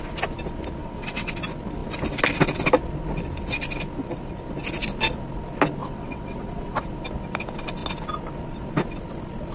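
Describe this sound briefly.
Aloe vera leaf being cut open and its gel scraped out with a wooden spoon against a ceramic plate: faint scraping and small clicks.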